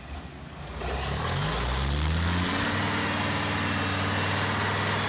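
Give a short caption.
Old logging truck's engine running.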